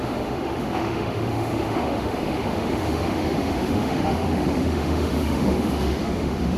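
Berlin U-Bahn train pulling into an underground station, a steady rumble of wheels on rails that grows gently louder as the cars roll in along the platform.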